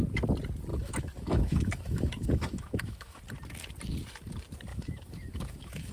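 Dogs lapping and slurping liquid from a plastic tray, in quick irregular wet laps.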